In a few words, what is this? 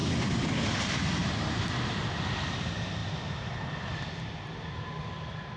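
jet airliner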